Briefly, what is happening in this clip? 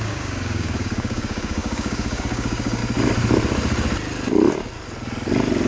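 Trail motorcycle engine running under shifting throttle over rough ground, with a few sharp knocks from the trail.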